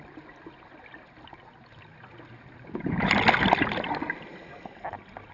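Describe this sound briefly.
Scuba regulator breathing underwater.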